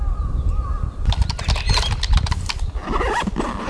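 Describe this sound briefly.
Handling noises of gear being moved.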